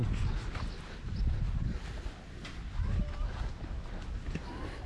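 Uneven low rumble on an outdoor camera microphone, with a few light knocks and faint, scattered voices.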